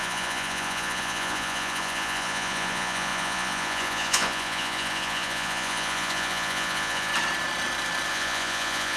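Robot vacuum running: a steady motor hum with a high whine, and two faint clicks about four and seven seconds in.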